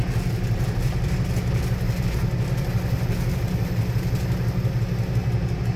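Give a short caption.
Diesel locomotive engine running steadily, heard from inside the cab as a deep pulsing drone.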